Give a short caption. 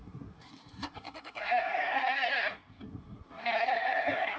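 Goat bleating: two long bleats.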